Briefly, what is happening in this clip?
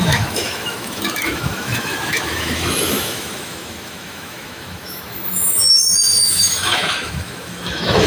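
Garbage truck rolling slowly and pulling up at the curb.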